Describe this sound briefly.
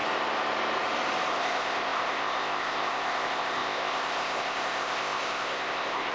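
Steady cabin drone of a Cessna 210D in flight: its six-cylinder Continental engine and propeller running at cruise power with a hiss of airflow.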